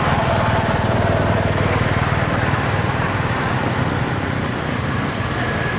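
Steady low outdoor rumble with a short high chirp repeating about once a second.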